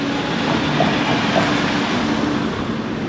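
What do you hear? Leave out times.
A vehicle passing slowly on the street.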